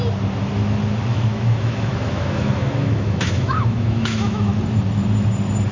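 Lamborghini engines idling with a steady low drone. Two sharp cracks come a little under a second apart, midway through.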